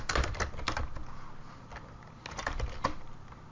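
Typing on a computer keyboard: short runs of key clicks, with a brief pause about halfway through.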